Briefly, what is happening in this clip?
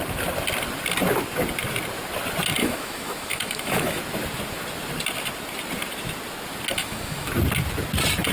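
Irregular knocks, taps and thumps on an aluminum fishing boat while a freshly landed coho salmon is handled in the landing net.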